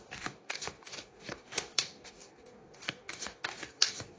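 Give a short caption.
A deck of oracle cards being shuffled and handled, with cards laid down onto a wooden desk.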